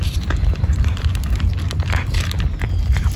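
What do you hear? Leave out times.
A cat eating cat food: irregular crunching and clicking of chewing, over a low steady rumble.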